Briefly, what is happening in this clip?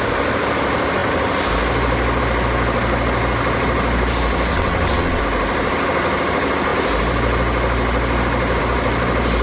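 Kirloskar KCX3 reciprocating ammonia compressor running: a steady, loud mechanical din.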